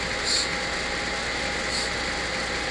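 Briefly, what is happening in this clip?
Steady low hiss of room tone.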